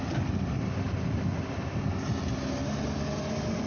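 Kobelco SK380 crawler excavator's diesel engine running under load as the machine tracks down off a lowbed trailer, with the steel tracks clattering. About two seconds in a hiss comes in, and a steady whine joins near the end.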